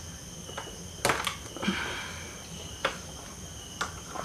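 A few light clicks and taps of a syringe and tube being handled at a motorcycle's front brake caliper while the brake is reverse-bled, over a faint steady high hum.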